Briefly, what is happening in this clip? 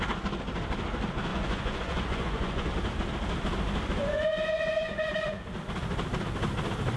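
Bulleid Light Pacific steam locomotive working hard with a passenger train, its exhaust chuffing loudly.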